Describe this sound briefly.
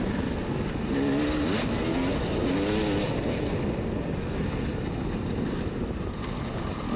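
Husqvarna TE300 two-stroke enduro bike's engine under way on a dirt trail.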